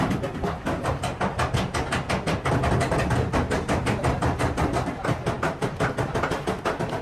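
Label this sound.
hammer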